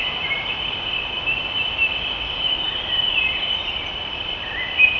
A hidden place
An island in the river
the city is all around
still
the river is listening
to what is thrown into it
to people long ago
and far away
to the one
who came
to listen alongside
even
to you